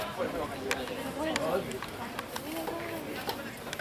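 Scattered calling and talking voices carrying across an open sports field, fainter than the shout just before, with a few faint sharp clicks.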